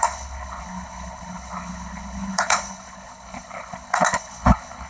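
A computer mouse button clicked four times, each click a quick press-and-release pair of ticks, over a faint low hum.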